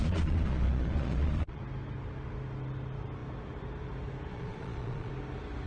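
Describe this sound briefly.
Freight train of blue box wagons rolling past, with repeated clicks and clatter from the wheels over the rails. After a sudden cut, a Colas Rail Plasser & Theurer 08-4x4/4S-RT track tamper runs past.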